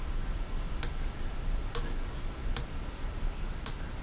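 Computer mouse clicking: four single sharp clicks about a second apart.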